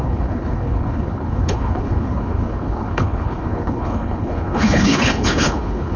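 Two single sharp clicks, then about a second of rubbing and scratching near the end, over a steady low hum and a faint high-pitched whine.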